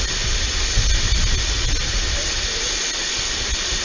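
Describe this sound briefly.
Steam locomotive hissing steadily.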